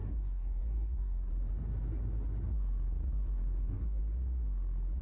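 Loud, steady low rumble of a car driving, heard from inside the cabin: road and engine noise.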